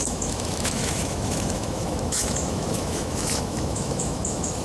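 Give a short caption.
Dry fallen oak leaves rustling and crackling in short, scattered bursts as hands pick acorns off the forest floor.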